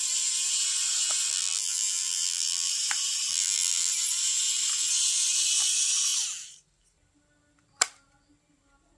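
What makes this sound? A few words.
electric screwdriver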